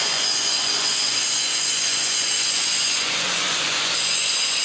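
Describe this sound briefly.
Power grinding and cutting on the steel plates of a steam locomotive's inner firebox: a loud, steady noise with a high ringing whine, as the corroded plates are cut out for replacement.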